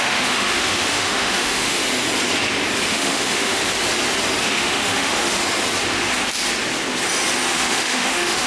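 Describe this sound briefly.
Gas-heated rotary peanut roasting machine running: a steady mechanical hum under a loud, even hiss while raw peanuts are loaded into its feed chute.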